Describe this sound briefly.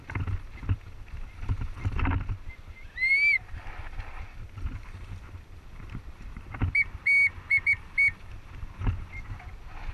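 Mountain bike clattering and rattling over a rough, rocky dirt trail on a descent, with wind rumbling on the microphone.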